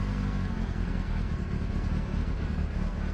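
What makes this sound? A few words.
motorcycle engine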